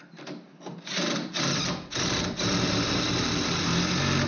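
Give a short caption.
Cordless impact gun running a rear shock mounting bolt in. After a few faint clicks it fires in short bursts.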